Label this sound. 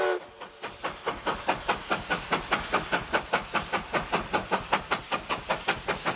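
steam locomotive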